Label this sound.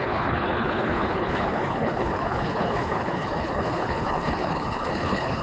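running water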